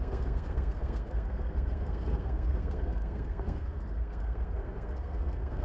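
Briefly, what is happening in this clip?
A vehicle being driven: a steady, heavy low rumble of engine and road noise.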